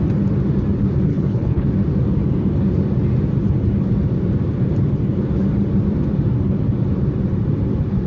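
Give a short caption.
Cabin sound of a Boeing 787-9 landing, heard from a window seat behind the wing.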